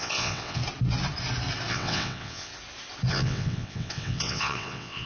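A metal trowel scraping and clinking across the top of a mortar mould as the fresh mortar surface is struck off level, with two sharper knocks about one and three seconds in.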